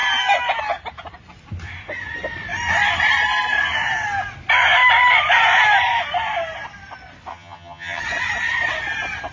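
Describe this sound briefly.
Many gamefowl roosters crowing one after another, the crows overlapping into a near-constant chorus with only brief pauses between them.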